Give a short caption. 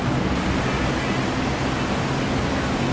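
Steady hiss of recording noise and room tone.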